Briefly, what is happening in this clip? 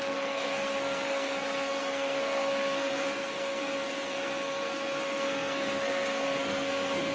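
Robinair Cooltech 34134Z A/C recovery machine running its newly fitted vacuum pump, a steady mechanical hum, as it pulls the vehicle's air-conditioning system into vacuum.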